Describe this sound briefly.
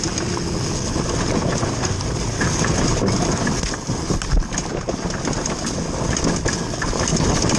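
TM Racing MX250 dirt bike coasting downhill with its engine off: knobby tyres rolling and crunching over dirt, leaves and rocks, with the chain and suspension rattling.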